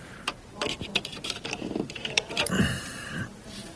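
Light, irregular clicks and taps of fingers handling the plastic wall plate and wire terminals of an old Honeywell thermostat, with one brief louder pitched sound about three seconds in.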